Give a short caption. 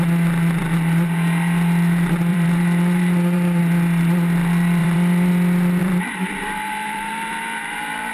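Sport motorcycle engine running hard at high revs at highway speed.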